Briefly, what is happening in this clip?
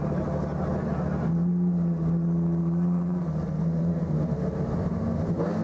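Ferrari FXX K's V12 engine idling steadily, its note wavering slightly up and down.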